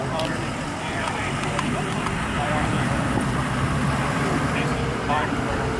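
Indistinct voices of people talking at a distance, with no clear words, over a steady low rumble.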